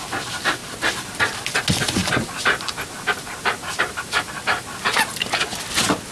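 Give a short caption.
A small terrier panting and tugging at a cloth toy held in a hand, with many short irregular noises.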